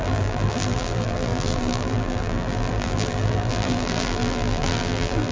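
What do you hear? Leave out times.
Steady low machine hum holding several constant tones, with scattered light clicks and handling noises over it.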